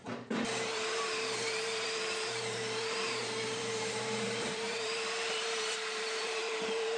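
Chicago Electric 10-inch benchtop table saw switched on about half a second in, its motor and blade then running at a steady whine while a board is pushed through the blade.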